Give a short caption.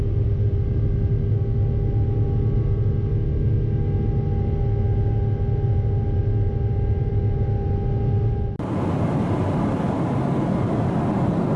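Boeing 777-300ER's GE90-115B engine during the climb, heard through the cabin window: a steady drone with several held tones.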